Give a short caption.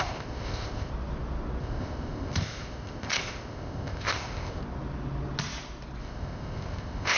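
Bug-A-Salt 3.0 salt gun firing.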